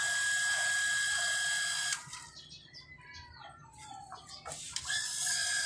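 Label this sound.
water pump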